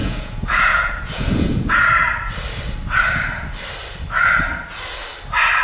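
A man breathing hard and rhythmically in a forceful breathing exercise: five sharp breaths, about one every second and a quarter.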